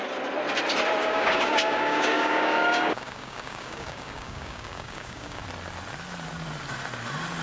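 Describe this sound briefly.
Mitsubishi Lancer Evo VIII rally car's turbocharged four-cylinder engine at full throttle. First it is heard from inside the cabin, revving up steadily with sharp clicks.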